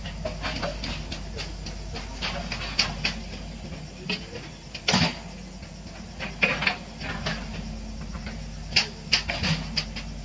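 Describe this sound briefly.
Hitachi EX120 hydraulic excavator's diesel engine running with a steady low hum while it works through brush, with irregular sharp cracks and knocks throughout.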